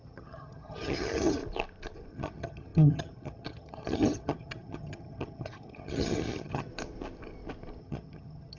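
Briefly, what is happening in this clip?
Close-miked chewing and biting of boiled papaya stems in spicy peanut pecel sauce, with repeated crunches and wet mouth sounds; the older stem pieces are tough and need long chewing.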